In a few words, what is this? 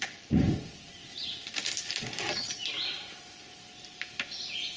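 bird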